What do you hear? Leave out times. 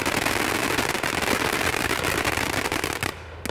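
Black Cat Summer Rain firework fountain, a small angled fan fountain, spraying with a steady loud hiss.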